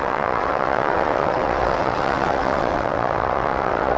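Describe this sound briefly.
Motorway traffic of heavy lorries and cars passing at speed.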